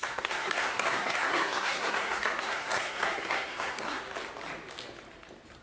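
Audience applauding, starting just after the beginning and fading out over the last couple of seconds.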